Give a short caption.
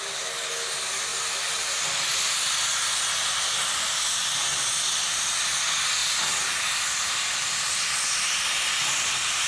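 Baldwin steam locomotive hissing loudly and steadily as steam vents from its cylinder cocks.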